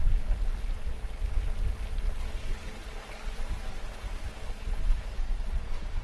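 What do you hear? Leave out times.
Outdoor street ambience with gusty wind rumbling on the microphone over a steady hiss.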